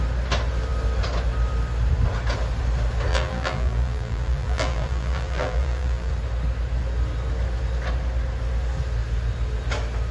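Diesel engines of Hitachi and Komatsu hydraulic excavators, with dump trucks, running with a steady low rumble at a dig site, broken by scattered metallic clanks and knocks from the working machines. A faint repeated beeping comes in near the start and again near the end.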